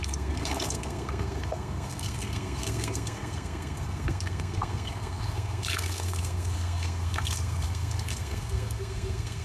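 Water poured from a plastic dipper over a person's body, splashing and dripping in scattered bursts over a low steady hum.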